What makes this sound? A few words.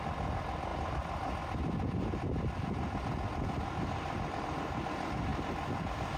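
tractor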